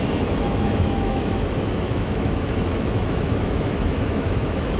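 Interior of an R160B Siemens subway car in motion: a steady rumble of wheels on rail and car-body noise.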